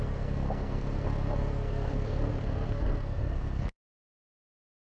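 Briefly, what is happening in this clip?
Steady low rumble of wind on the microphone while riding fast on a gravel road, with tyre crunch and bike rattle and scattered small clicks and knocks from the stones.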